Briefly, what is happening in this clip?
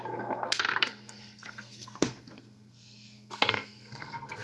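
Marbles rolling and clattering down a homemade marble run of wooden troughs, cardboard and hardboard. The rattle comes in spells.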